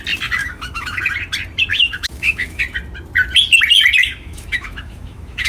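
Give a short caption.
Red-whiskered bulbuls singing.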